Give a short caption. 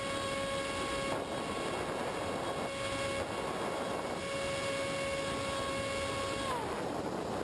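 Multiplex EasyStar model plane's electric motor and propeller, heard from on board.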